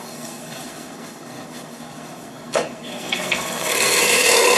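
A faint hum, a sharp click about two and a half seconds in, then a scroll saw running and growing louder near the end, its blade rasping through 1.5-inch pine to smooth the edge of a cutout window.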